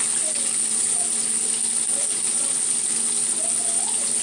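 Breaded catfish nuggets deep-frying in hot oil in a skillet: a steady sizzling hiss of the oil bubbling around the fish.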